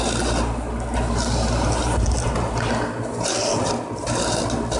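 Hands rustling and smoothing a cotton T-shirt, the fabric brushing and scraping in short spells, strongest about three and a half seconds in. A dull low thump about two seconds in, over a steady low hum.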